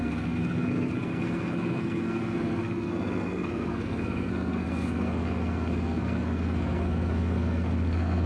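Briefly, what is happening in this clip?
Front-loading washing machine spinning its drum: a steady motor hum with a whine of several held tones.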